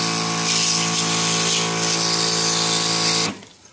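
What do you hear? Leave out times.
Pressure washer spraying water onto an air conditioner's coil: a steady pump hum under the hiss of the spray.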